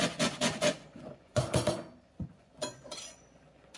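Lemon rind rasped on a stainless steel box grater in quick even strokes, about seven a second, for the first second. After that come several sharp knocks and taps of the metal grater on a wooden cutting board, knocking the lemon zest loose.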